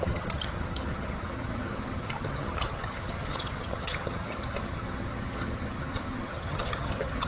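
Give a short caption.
Close mouth sounds of a person biting and chewing satay pulled off bamboo skewers, with small wet clicks scattered throughout.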